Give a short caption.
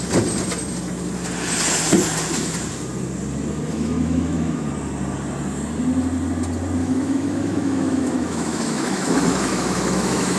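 Cat 966 wheel loader's diesel engine working, its pitch rising and falling repeatedly as the machine reverses, drives and lifts its loaded bucket.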